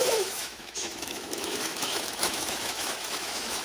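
Newspaper being crumpled and scrunched into balls by hand: a continuous crackling rustle with a few sharper crinkles.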